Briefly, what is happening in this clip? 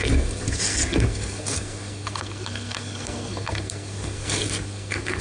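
Handling noise from a small plastic-and-acrylic pen plotter: a few knocks as it is turned back over and set down on the table.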